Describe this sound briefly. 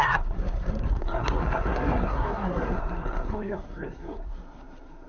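In-car dash-cam sound of a car driving on a highway, a steady low rumble of road and engine noise.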